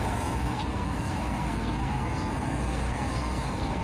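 Steady low rumble of street traffic, with faint short high chirps now and then.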